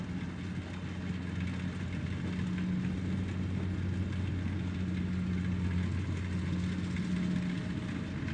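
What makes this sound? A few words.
combine harvester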